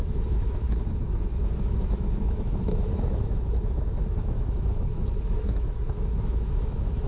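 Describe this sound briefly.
Wind buffeting a GoPro's microphone on a racing bicycle at speed, with steady road and tyre rumble and scattered sharp clicks.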